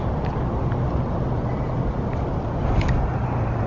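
Steady low rumble of road traffic, with a faint click about three seconds in.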